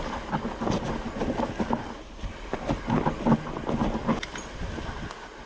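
Titanium hardtail mountain bike rolling down a leaf-covered singletrack: tyres crackling over dry leaves and dirt, with a dense run of clicks and rattles from the bike over bumps and a low rumble underneath. It is busiest around the middle and eases off a little near the end.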